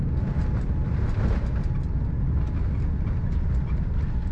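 A vehicle running: a steady low rumble with light clicks and rattles over it.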